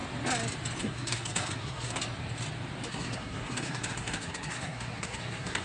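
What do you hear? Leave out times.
Busy store ambience: a steady low hum with indistinct background voices and scattered light clicks and rustles.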